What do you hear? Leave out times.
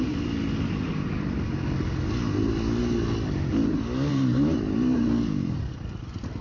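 Four-stroke motocross bike's engine, heard from on the bike, revving up and backing off over and over as it is ridden around a dirt track.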